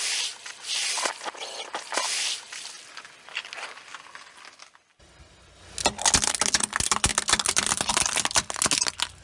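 A car tyre rolls onto a squishy rubber toy, giving a few squelching, hissing bursts as the slime spurts out. After an abrupt change it crushes a row of gel-filled plastic M&M-shaped cases, with a dense run of sharp cracking and crackling over a low rumble.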